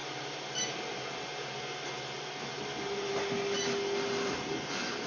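Stepper motors of a home-built CoreXY 3D printer whining as the print head moves, over a steady hum. A louder, steady motor tone comes in about three seconds in and lasts for about a second and a half.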